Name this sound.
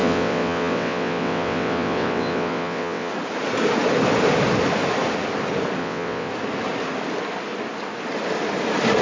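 waves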